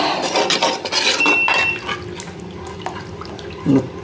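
A steel spoon stirring thick curry gravy in an earthen clay pot (manchatti), scraping and clicking against the pot's sides, with one brief ringing clink about one and a half seconds in. The stirring grows quieter in the second half.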